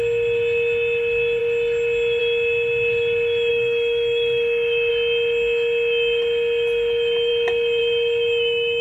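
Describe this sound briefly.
A 1939 Fada Model 169 AA5 tube radio's speaker holds a steady test tone from a signal generator, fed in at about 456 kHz while the IF transformers are peaked for maximum. A faint higher whistle slowly falls in pitch underneath, and a few light clicks come through.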